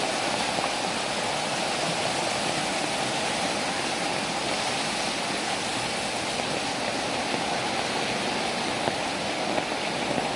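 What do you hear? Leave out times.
Floodwater from a landslide rushing down a hill road like a river, a steady loud rush of water.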